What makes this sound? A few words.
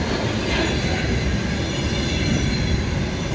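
freight train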